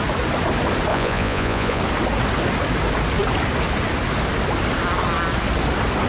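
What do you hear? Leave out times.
Steady high-pitched insect chorus over water lapping at a wooden pier.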